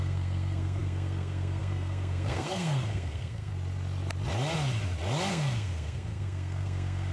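2011 Honda CB1000R's inline-four engine idling through its stock exhaust and blipped three times: the revs rise and fall once about two seconds in, then twice in quick succession a couple of seconds later.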